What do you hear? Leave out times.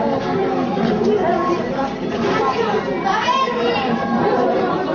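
A group of boys chattering at once, many voices overlapping so that no single word stands out.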